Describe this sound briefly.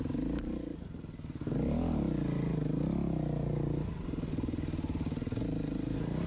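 Dirt bike engine running under constantly changing throttle on a rough trail, its pitch rising and falling, with sharp clacks from the bike over rocky ground.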